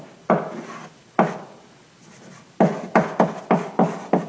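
Chalk writing on a blackboard, each stroke a short sharp tap: a few separate taps, a pause of about a second and a half, then a quick run of taps at about four a second as an equation is written.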